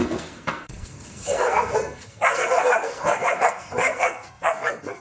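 Dogs barking and yipping in a quick run of about five loud barks over the second half, after a few short knocks about a second in.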